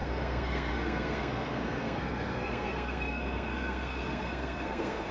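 Electric Cercanías commuter train running nearby: a steady low rumble with thin, high, steady whining tones over it.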